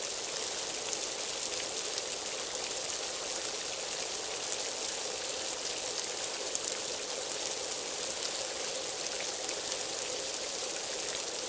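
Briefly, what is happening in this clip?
Steady rain falling: an even, unbroken hiss of rain.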